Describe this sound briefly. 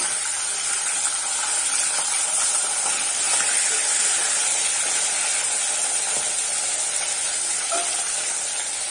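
Pieces of hilsa fish frying in hot oil in a kadai over a gas flame: a steady sizzle.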